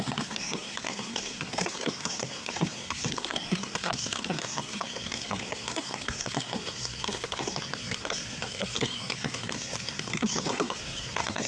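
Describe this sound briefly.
Steady rain falling, a dense, even run of drop hits with no let-up.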